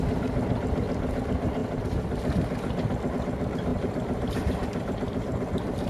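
Sailboat's inboard engine idling steadily, the boat lying moored at the jetty.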